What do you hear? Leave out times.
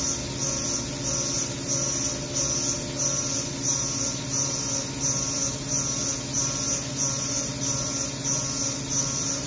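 CNC milling machine spindle running under flood coolant spray while a 3/16-inch end mill dynamic-mills a pocket.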